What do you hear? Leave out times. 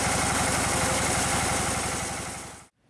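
Band sawmill running and sawing through a large red bayur (Pterospermum) log: a loud, steady machine noise with the hiss of the blade in the wood.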